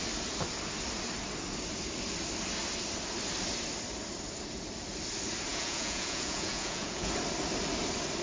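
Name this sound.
balloon burner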